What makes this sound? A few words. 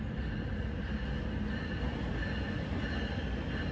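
train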